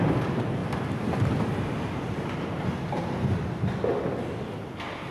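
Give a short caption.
A few knocks and rustles echo in a large church.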